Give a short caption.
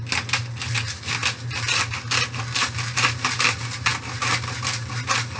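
Pink Himalayan salt being ground in a hand-twisted grinder.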